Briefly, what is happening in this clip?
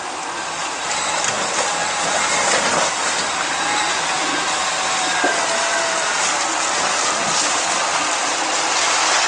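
Volkswagen Taro pickup crawling over a rough forest trail: the engine rises and falls in pitch, with tyres crunching over stones and leaves. It gets louder as the truck passes close by, and splashing and tyre noise are heard as it drives away through a muddy puddle.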